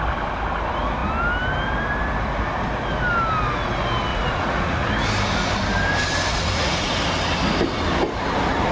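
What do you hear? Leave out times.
A siren sounds.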